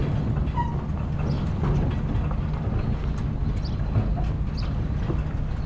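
Aluminum livestock trailer being towed at low speed over a dirt yard: a steady low rumble of the rolling rig with scattered clicks and knocks.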